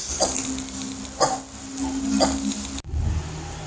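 Analogue alarm clock ticking about once a second over a faint steady hum. The ticking cuts off abruptly about three seconds in, leaving only a low hum.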